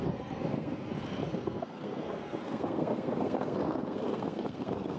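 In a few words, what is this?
vehicle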